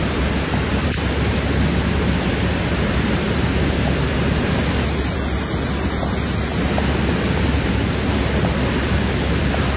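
Fast-flowing floodwater rushing in a steady, loud, unbroken noise.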